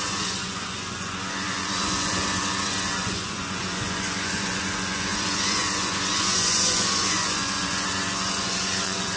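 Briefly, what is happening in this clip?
Petrol string trimmer engine running steadily while its line cuts grass.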